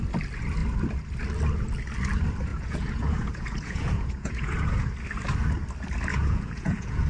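A kayak being paddled on calm water: soft swishes and light splashes of the paddle blades dipping, with a few faint knocks, over a low rumble of wind on the microphone.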